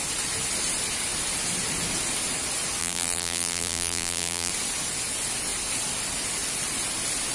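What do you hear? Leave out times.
Heavy rain pouring steadily, an even hiss with no single drops or impacts standing out.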